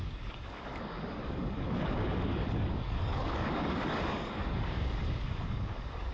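Wind buffeting the microphone with a steady low rumble, over small waves washing up and foaming on the sand.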